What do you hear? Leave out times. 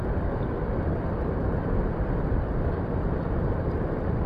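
Steady low rumble of distant ocean surf, an even wash of noise with no distinct wave breaks.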